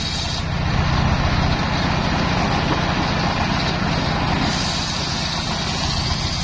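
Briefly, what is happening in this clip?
Homemade circular-saw bench, driven by a stationary engine, ripping a coconut-wood log into planks. The engine runs steadily underneath.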